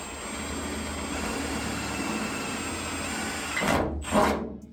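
Milwaukee M18 cordless drill running steadily as a larger twist bit bores out a pilot hole in the truck's sheet-metal roof, with a thin high whine over the cutting noise. About three and a half seconds in there are two louder bursts of grinding, then the drill stops.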